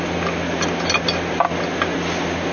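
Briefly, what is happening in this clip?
Hand tools and metal parts clinking against the engine's metal housing.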